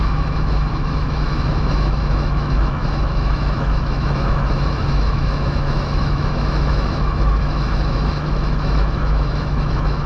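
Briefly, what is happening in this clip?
Touring motorcycle engine running steadily at road speed, heard from the rider's seat with a steady rush of wind and road noise.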